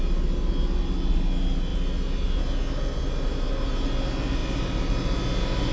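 The yacht's onboard diesel generators running: a steady machinery drone with a hum of several steady tones, growing a little louder near the end.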